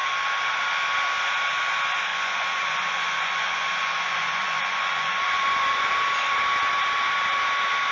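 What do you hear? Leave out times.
Small corded die grinder with a wire wheel running at a steady high whine, wire-brushing rust off an exhaust pipe and the inside of an exhaust manifold before repair.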